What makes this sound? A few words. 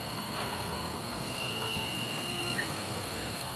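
insects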